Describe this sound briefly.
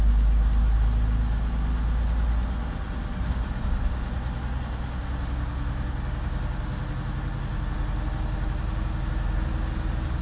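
Jelcz 043 bus's diesel engine heard from inside the cab as the bus pulls away and accelerates.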